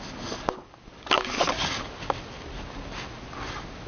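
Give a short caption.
Handling noises: a series of sharp, separate clicks and knocks, about seven in all, with brief rustling between them.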